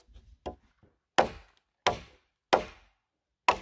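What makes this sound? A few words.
machete chopping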